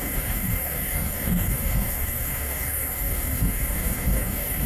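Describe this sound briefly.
Steady low rumble with hiss inside a parked truck's cab, with a few faint low thumps.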